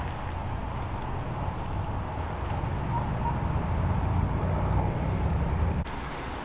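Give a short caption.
Police motorcycles and patrol cars passing with steady engine and tyre noise.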